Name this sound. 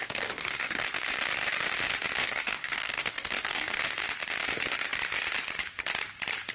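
firework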